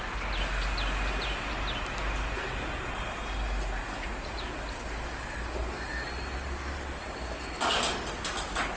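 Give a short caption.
Birds chirping now and then over a steady low wind rumble.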